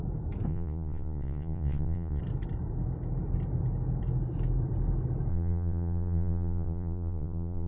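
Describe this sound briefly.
Car driving along a road: steady low engine and tyre rumble, with scattered light clicks and rattles.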